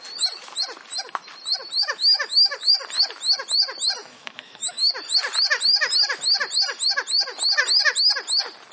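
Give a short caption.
Monkeys calling loudly.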